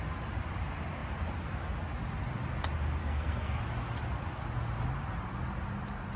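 Steady rumble of busy highway traffic, with one vehicle's engine note rising in pitch about four and a half to five and a half seconds in. A single sharp clink about two and a half seconds in as cookware is handled.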